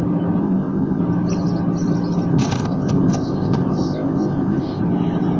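A steady low mechanical hum with fixed pitches. About halfway through there is a short hissy burst, followed by a few faint clicks, with some brief faint high chirps scattered through.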